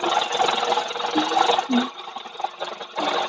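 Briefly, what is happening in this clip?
Electric hand mixer running, its beaters churning a milk and cheese mixture in a bowl.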